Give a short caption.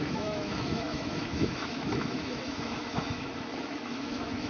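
Standing steam locomotive under steam: a steady low rumble with a hiss above it and a few faint clicks.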